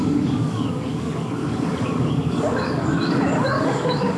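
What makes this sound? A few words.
bird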